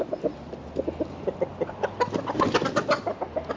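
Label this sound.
chicken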